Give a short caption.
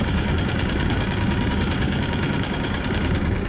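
Small boat outboard motor running steadily at low trolling speed.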